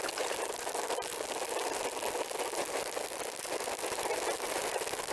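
Burning brush pile crackling, with many irregular sharp snaps and pops over a steady hiss.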